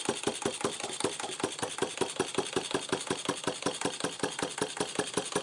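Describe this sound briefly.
Stover/Duro AC 1/2 HP antique single-cylinder stationary engine running steadily. Its exhaust beat is loud and evenly spaced, firing without any missed beats.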